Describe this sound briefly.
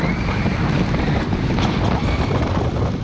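Steady, loud wind rushing over the phone's microphone, mixed with the rumble of a steel roller coaster train running along its track, heard from a seat on the moving train.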